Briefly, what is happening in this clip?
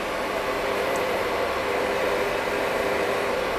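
Kitfort induction cooktop running under a pot of water.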